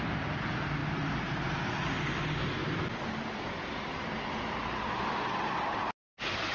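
Street traffic: a motor vehicle's engine running close by, with road noise, growing louder just before it cuts off suddenly about five and a half seconds in; it resumes after a brief gap of silence.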